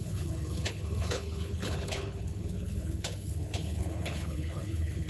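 Metal spatulas knocking and scraping on a flat steel griddle: sharp metallic clinks at irregular intervals, several a second at times, over a steady low hum.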